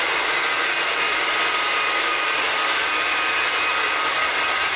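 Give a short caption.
Corded handheld hot-air blower (heat gun) on its cold-air setting running steadily, a whining motor under the rush of air, blown over freshly poured liquid floor coating to spread the pigment.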